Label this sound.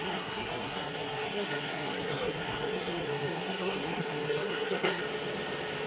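slide-out motor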